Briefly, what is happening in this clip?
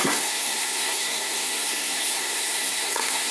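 A small cardboard box being handled and opened by hand.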